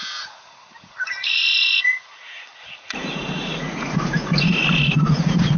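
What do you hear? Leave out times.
Goose honking: two short calls.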